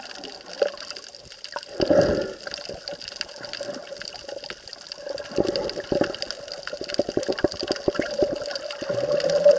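Muffled underwater water noise picked up by an action camera inside its waterproof housing, with a swell about two seconds in and a run of quick crackles through the second half.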